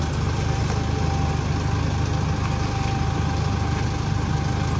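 A steady engine drone with a thin, constant high whine over it.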